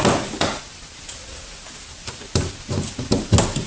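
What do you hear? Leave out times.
Cordless drill/driver driving Torx screws through a plastic fire extinguisher bracket into drywall anchors.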